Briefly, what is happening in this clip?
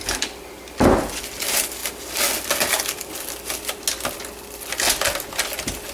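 Plastic cling wrap crinkling and rustling as it is pulled and stretched over a crock pot.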